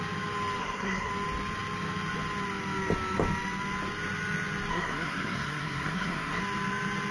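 Electric deep-drop fishing reel's motor whining steadily as it winds in line under the load of a hooked squid. The pitch wavers and sags briefly with a knock about three seconds in.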